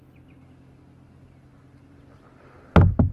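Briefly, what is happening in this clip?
Kayak paddling.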